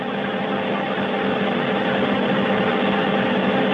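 Steady hum and hiss of the space station cabin's fans and equipment, heard over the narrow-band downlink audio, with a few steady hum tones and a slow rise in level.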